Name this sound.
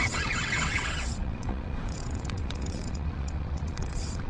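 fishing reel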